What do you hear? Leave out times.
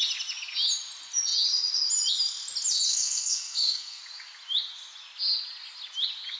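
Several small songbirds chirping and trilling together, their calls overlapping without pause over a faint steady hiss.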